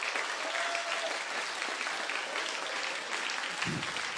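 Audience applauding: many hands clapping in a dense, steady patter, with a brief low thump near the end.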